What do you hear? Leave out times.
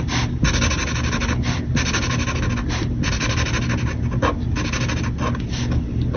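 Sharpie Fine Point felt-tip marker colouring in on paper, its tip scratching in quick repeated strokes with short breaks as it lifts.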